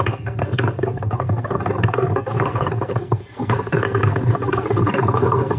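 Granite pestle pounding and mashing a wet mixture in a granite mortar: a fast, steady run of knocks with low thuds, dipping briefly about three and a half seconds in and stopping just before the end.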